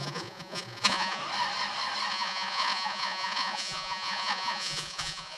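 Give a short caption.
Repeated attempts to start the Suburban's carbureted engine.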